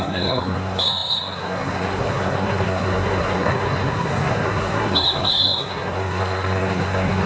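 A motor vehicle's engine running steadily with a low hum, under street noise. Two short high squeals or whistle notes break through, about a second in and again about five seconds in.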